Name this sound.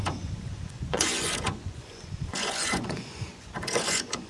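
ratchet wrench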